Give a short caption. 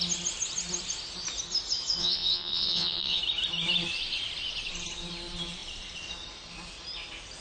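Songbirds chirping and trilling, several calls overlapping and coming in waves.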